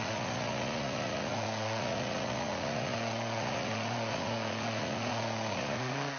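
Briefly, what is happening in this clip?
Gas chainsaw blipping its throttle in short revs.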